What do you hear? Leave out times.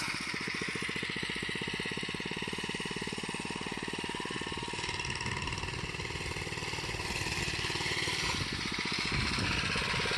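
Small 49cc single-cylinder mini bike engine running with a fast, even putter.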